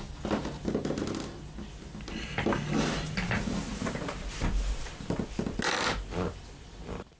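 Plastic action-figure arms being picked up and set down on a cutting mat: a series of small knocks and rubs, the loudest about six seconds in, then the sound cuts off suddenly.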